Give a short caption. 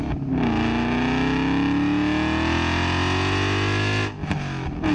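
A 2015 Ford Mustang GT's 5.0-litre V8 running through American Racing headers, an H-pipe and Pure Thunder mufflers, with no catalytic converters or resonators.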